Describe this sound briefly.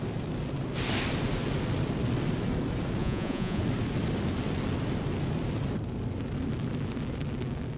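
Space shuttle Atlantis launching: its main engines and solid rocket boosters make a deep, loud, continuous rocket rumble that starts abruptly.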